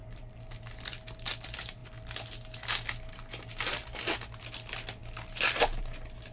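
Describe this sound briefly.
Foil wrapper of a Panini Chronicles basketball card pack being torn open and crinkled by hand.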